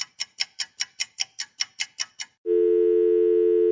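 Sharp ticking at about five clicks a second, cleanly separated by silence. About two and a half seconds in it gives way to a steady telephone dial tone, two low tones sounding together.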